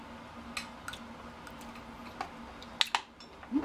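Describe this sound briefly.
Mukbang eating sounds: scattered wet mouth clicks and smacks while tasting seafood boil sauce.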